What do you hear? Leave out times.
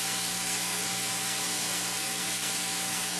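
Steady electrical hum with hiss, several fixed tones held unchanged throughout, with no distinct events.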